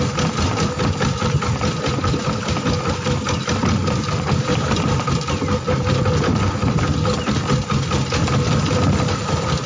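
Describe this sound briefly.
Kubota ZT140 single-cylinder diesel engine on a two-wheel walking tractor, running steadily under way with a rapid, even knocking beat.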